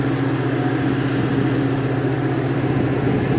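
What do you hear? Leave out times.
Metra EMD F40PHM-2 diesel locomotive throttling up to push a commuter train out of the station.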